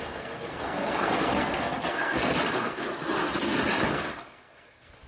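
Gritty crackling and scraping as a hand works through debris on a partly stripped engine block. The rough rustling noise swells for about four and a half seconds, then stops suddenly.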